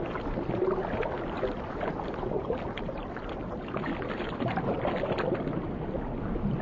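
Muffled underwater ambience: a steady wash of water noise with scattered faint clicks and short pops.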